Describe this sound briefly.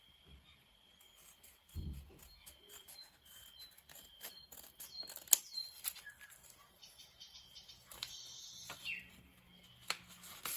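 Scissors snipping open a paper envelope.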